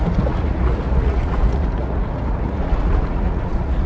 København K, København, Danemark - Bridge
Water near Inderhavnsbroen, Zoom H6